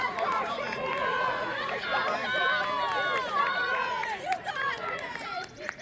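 Several people's voices close by, talking and calling out over one another in a loud, overlapping jumble.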